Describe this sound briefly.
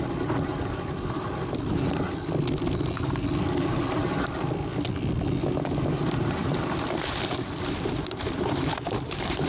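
Mountain bike riding down a rough dirt and gravel trail: tyres crunching over the ground and the bike rattling and knocking over bumps and rocks, with steady wind buffeting the microphone.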